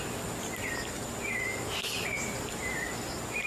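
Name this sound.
animal chirps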